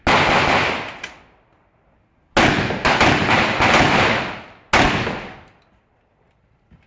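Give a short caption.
Fabarm semi-automatic shotgun firing.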